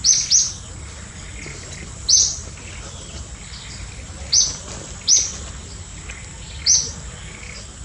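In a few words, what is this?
bird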